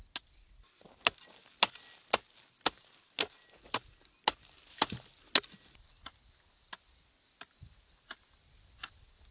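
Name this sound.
milking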